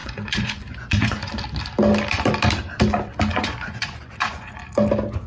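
Dry pellets rattling and clicking inside a hard plastic blender bottle as a dog paws and noses it along the carpet, with irregular knocks as the bottle tips and rolls. The loudest knock comes about two seconds in.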